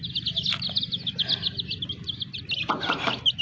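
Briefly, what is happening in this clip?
Young chicks peeping continuously in rapid, high-pitched cheeps.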